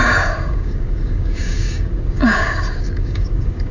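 A woman sighs twice, about two and a half seconds apart: breathy exhales, each ending in a brief voiced sound. They are pained sighs during an esophageal spasm, with a just-taken sublingual spray burning her tongue.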